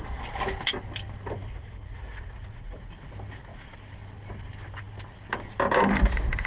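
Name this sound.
aircraft engine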